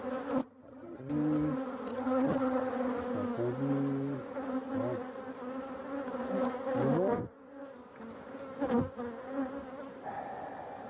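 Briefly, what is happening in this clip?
Honeybees of a large colony buzzing over an opened hive, a dense steady hum. Now and then there are short knocks and scrapes as the wooden frames are pried up and lifted out with a frame grip.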